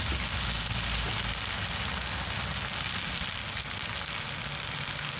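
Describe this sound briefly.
Thick ribeye searing on a hot soapstone slab, its fat and juices sizzling steadily.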